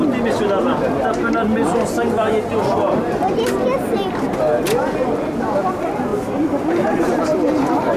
Ganges, France - Market
The local market in Ganges. This is a very huge market, people come from far to stroll here.
6 May 2016